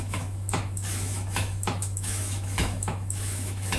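CPM 125V steel knife blade making repeated cutting strokes at about two a second, each a short, crisp stroke, over a steady low hum.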